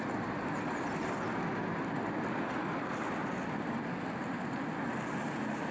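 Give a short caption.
Steady noise of road traffic, with no distinct events.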